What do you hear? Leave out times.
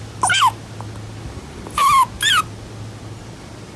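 Gray squirrel making a series of short, high squeaks, some sliding down in pitch and some in quick pairs, through a pecan held in her mouth. They are her gentle food-guarding warning, telling a person not to take her nut.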